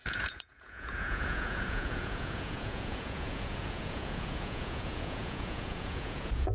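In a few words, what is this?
microphone noise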